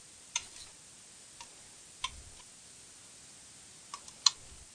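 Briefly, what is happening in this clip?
Scattered light clicks and knocks with a few soft thumps, irregularly spaced, from a TV power supply board being handled in its plastic housing and small metal parts being set down on a wooden bench.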